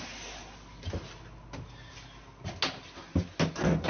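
A brief hiss, then scattered clacks and knocks that grow sharper and louder toward the end, with the loudest just before it stops. These are hard plastic fittings in a train's toilet compartment being handled.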